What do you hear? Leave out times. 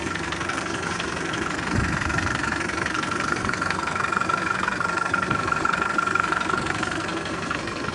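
Land Rover Discovery 300Tdi's 2.5-litre four-cylinder turbodiesel idling steadily.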